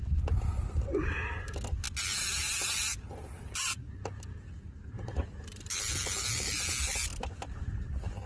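Fishing reel's drag buzzing in bursts as a running fish pulls line off: two longer runs about one and a half and five and a half seconds in and a short one about three and a half seconds in, over a steady rumble of wind on the microphone.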